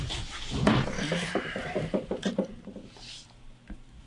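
A man's voice without clear words, over clicks and rustling from the camera being handled. It is loudest in the first two seconds and fades out by about three seconds in.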